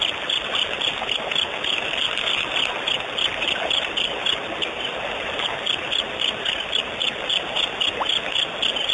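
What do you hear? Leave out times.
Night-time chorus of calling animals, most likely insects, at a waterhole.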